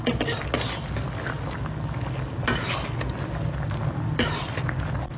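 Metal spatula stirring chicken, tomatoes and spices in a karahi, scraping and clinking against the metal pan, with a few sharper scrapes, as the masala is fried (bhuna).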